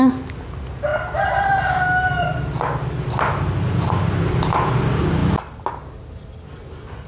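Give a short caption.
Kitchen knife slicing garlic cloves on a cutting board.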